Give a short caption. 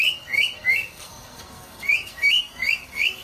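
Zebra finches calling over and over.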